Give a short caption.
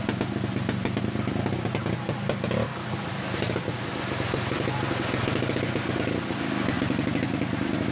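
Trials motorcycle engine blipped and revved in short bursts as the bike is worked over rocks, its revs rising and falling several times.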